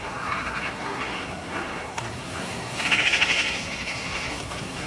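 Farmyard corvids (rooks, jackdaws and magpies) calling faintly, with a rapid rattling chatter about three seconds in.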